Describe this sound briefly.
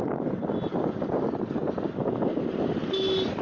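Wind rushing over the microphone of a moving motorcycle, with road and engine noise.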